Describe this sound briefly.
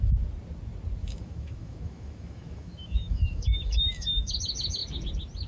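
A songbird sings one phrase.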